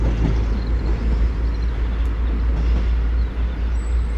small train from Poznan, Skoki Poland
small diesel train from Poznan arriving to the platform in Skoki